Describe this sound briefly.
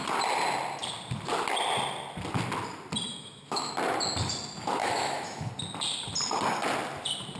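Squash rally.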